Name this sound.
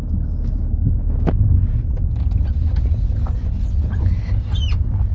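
car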